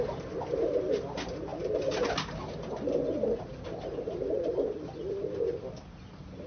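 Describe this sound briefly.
Domestic pigeons cooing in repeated low warbling phrases, with a few sharp clicks among them.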